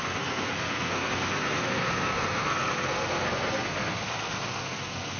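A bus's diesel engine running as the bus moves past, getting a little louder around the middle and then easing off.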